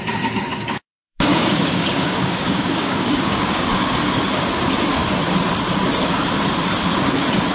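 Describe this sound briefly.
Small vertical-boiler steam locomotive hauling a miniature-railway train, heard from the riding car just behind it: a steady running noise of the engine and the wheels on the rails.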